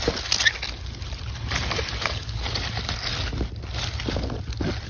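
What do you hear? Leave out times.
Strawberry plants rustling and crinkling as berries are picked by hand, with scattered small sharp snaps and clicks.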